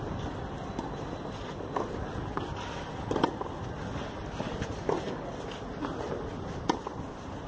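A tennis rally on a clay court: a series of sharp racket-on-ball hits every one to two seconds, over steady wind noise on the microphone.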